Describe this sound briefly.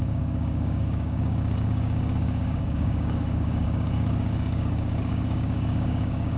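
Harley-Davidson big-twin V-twin motorcycle engine running steadily under way on a gravel road.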